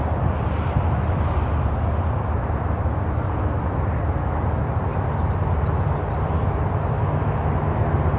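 Steady outdoor background noise with a low rumble, and a few faint short bird chirps about three and a half to six and a half seconds in.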